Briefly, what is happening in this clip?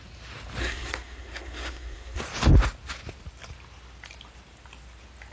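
White Shiba Inu licking and nibbling a person's face: faint wet smacking clicks.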